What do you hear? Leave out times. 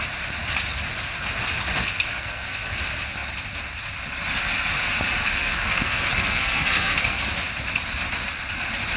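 Moving bus heard from inside its cab: the diesel engine running under a steady rush of road and wind noise, swelling louder a few times.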